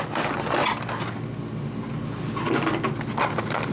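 Cardboard box being pulled open, giving a few scratchy rustles and clicks in the first second; after a pause, a clear plastic blister tray is handled, with light plastic clicks and crinkles.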